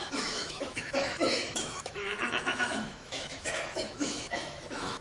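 A rapid string of coughs, one short cough after another with little gap between them.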